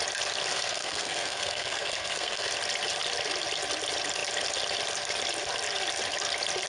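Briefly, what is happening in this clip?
Water trickling and running steadily out of a small pond, a continuous fine crackling hiss.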